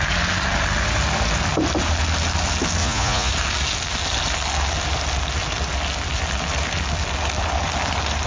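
Eggs frying on a flat tawa griddle, a steady soft sizzle. About two seconds in there are two sharp taps, then a lighter one, as the metal spoon strikes the pan while spreading the yolk.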